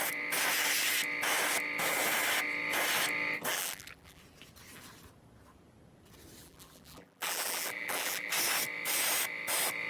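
Airbrush spraying paint onto a masked resin model part in short hissing bursts as the trigger is pressed and released, with a steady high tone under the spray. It stops for about three seconds in the middle, then starts again.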